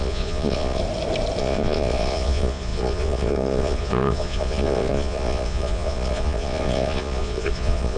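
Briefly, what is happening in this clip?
Muffled underwater water noise picked up by a camera held just below the surface, steady throughout, with a handful of sharp clicks and knocks.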